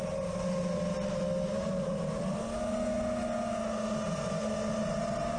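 FPV drone's electric motors and propellers running in flight, as picked up by the onboard camera, a steady pitched drone whose pitch rises a little about two and a half seconds in.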